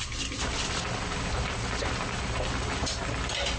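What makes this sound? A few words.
cooking noodles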